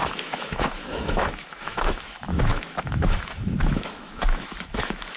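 A hiker's boot footsteps on a stony gravel track, at a steady walking pace of about ten even steps.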